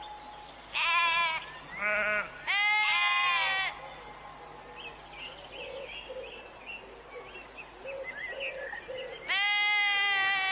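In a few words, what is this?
sheep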